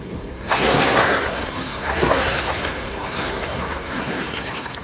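A sudden loud splash about half a second in as swimmers hit the sea, followed by continued splashing and sloshing of seawater around them.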